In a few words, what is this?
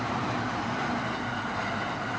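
train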